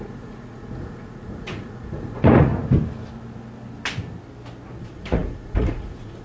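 Several knocks and thumps: a loud one about two and a half seconds in, a second half a second later, and a few lighter ones after, over a faint steady low hum.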